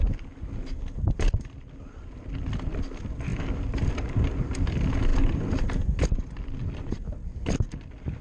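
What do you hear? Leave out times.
Mountain bike riding fast down a dirt forest trail: steady tyre rumble on dirt, broken by frequent sharp knocks and rattles as the bike hits bumps.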